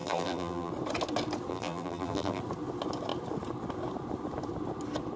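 Scissors snipping into crinkly plastic doll packaging, with the plastic crackling and rustling and irregular sharp clicks from the blades and wrap.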